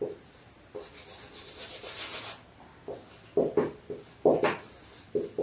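Marker pen writing on a whiteboard: faint short squeaks and scratches of the pen strokes, coming more often in the second half.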